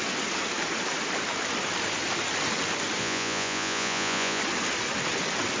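River water rushing steadily, an even hiss of flowing water.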